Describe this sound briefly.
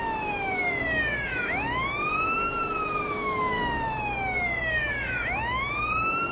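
Bosnian police car siren sounding a repeating wail.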